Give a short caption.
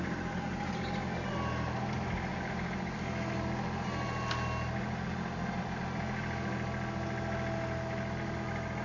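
Kubota compact tractor's diesel engine running steadily while it works its front loader.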